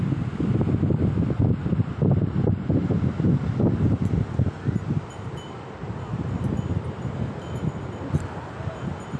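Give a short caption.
Steady wash of surf breaking on a beach, with voices of people around.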